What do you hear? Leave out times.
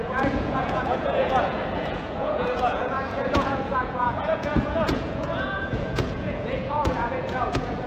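Indistinct chatter from several players, with scattered sharp bounces of dodgeballs hitting the hard gym floor.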